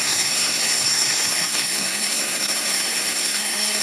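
Orange-brand electric mixer grinder with a stainless-steel dry-spice jar running flat out, grinding whole dried turmeric into powder: a loud, steady motor noise with a high whine.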